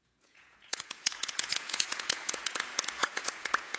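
Audience applauding, starting about a second in.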